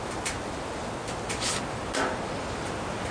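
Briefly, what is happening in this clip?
Soft rustling of a tortilla wrap being turned and moved by hand on the flat metal top of a wood stove.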